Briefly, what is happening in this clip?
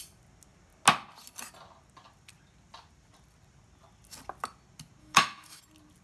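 Large knife chopping through pieces of largehead hairtail onto a wooden chopping block.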